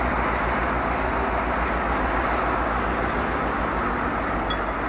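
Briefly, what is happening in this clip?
Dv16 diesel shunting locomotive with its MAN diesel engine running as it moves a string of freight wagons.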